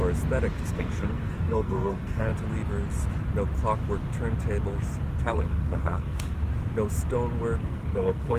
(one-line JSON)
{"title": "Montreal: Lachine Canal: Footbridge at Atwater - Lachine Canal: Footbridge at Atwater", "date": "2007-09-29", "description": "Soundscape of Atwater bridge area with text about ecological history of the area read by Peter C. van Wyck.", "latitude": "45.48", "longitude": "-73.57", "altitude": "12", "timezone": "America/Montreal"}